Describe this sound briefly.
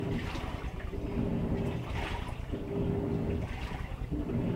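Hitachi SF-110LJS top-loading washing machine agitating a load.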